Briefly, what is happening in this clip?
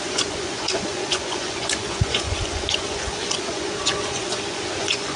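Close-up chewing and lip-smacking of a man eating rice by hand: many short wet mouth clicks scattered throughout, with a few duller chewing thuds, over a faint steady hum.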